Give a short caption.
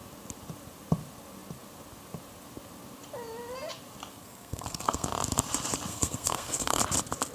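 Grey tabby cat making short chirps and chirping meows, the sounds a cat makes when it is eyeing a bird as prey.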